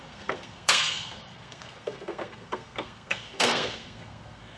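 Plastic pop-tab clips on a 2003–2007 Chevy Silverado grille snapping loose as the grille is pried free: two loud, sharp snaps, about a second in and about three and a half seconds in, with lighter plastic clicks and knocks between.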